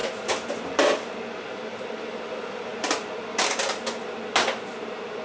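Electric kettle heating water with a steady rushing sound, broken by about seven light knocks and taps as the snack pots are handled and set down on the counter.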